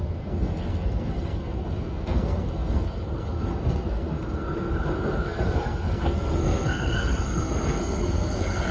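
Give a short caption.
R62A subway train running through the tunnel, heard from inside the car.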